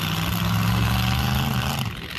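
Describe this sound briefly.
Demolition-derby mini trucks' engines running loud and being revved hard, the pitch rising and falling again and again as the trucks accelerate and back off.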